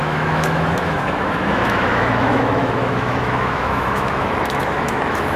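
Road traffic: a motor vehicle passing, a steady rush of engine and tyre noise with a low engine hum that swells gently and then eases off.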